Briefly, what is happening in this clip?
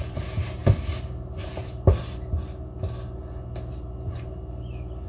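Wooden spoon knocking and scraping against a mixing bowl as stiff pizza dough is stirred and the sides scraped down.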